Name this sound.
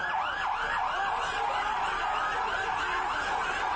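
siren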